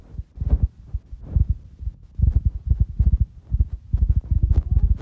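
Footsteps squelching through a muddy ploughed field, with wind rumbling on the phone's microphone: low, dull thumps about once a second.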